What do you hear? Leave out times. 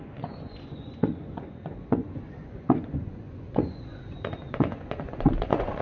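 New Year's Eve fireworks going off across a town.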